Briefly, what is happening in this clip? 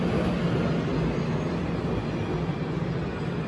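DART light rail train running past close by: a steady, loud rail noise with a low hum underneath.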